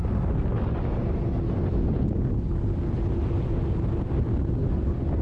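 Wind buffeting the microphone over a 150 hp outboard motor running steadily at speed and water rushing past the hull of a moving boat. The sound is a loud, even rush with no breaks.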